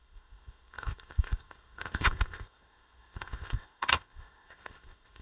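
Mountain bike clattering down a rough forest singletrack: tyres on dirt and roots with irregular knocks and rattles from the bike, in bunches, and a pair of sharp cracks a little under four seconds in.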